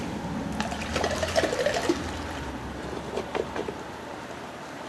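A carp angler's long-handled baiting spoon being swung and dipped into a bucket to scoop boilies, with rattling clicks and water sounds. A sharp click comes at the start, a cluster of rattles about a second in, and a few more past the middle.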